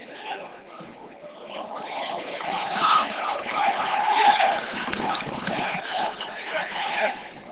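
Several voices calling and shouting across a football pitch, overlapping one another, busiest and loudest through the middle. A few sharp knocks are heard among the shouts about halfway through.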